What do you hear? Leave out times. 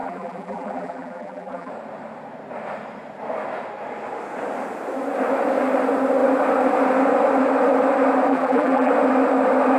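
Running noise of a Toei 12-000 series linear-motor subway train in its tunnel.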